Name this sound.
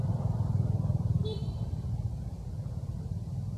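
vehicle engine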